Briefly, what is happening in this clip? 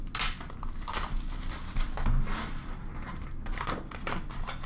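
Crinkling, tearing packaging as a box of Upper Deck hockey card packs is unwrapped and opened, with the foil packs rustling as they are pulled out and stacked. Irregular crackles and sharp clicks come and go throughout.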